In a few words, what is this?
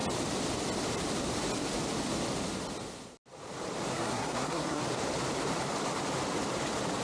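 waterfall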